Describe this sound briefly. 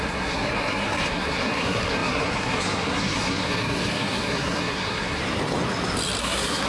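Road traffic and wind noise heard from a moving bicycle, with a steady low engine hum.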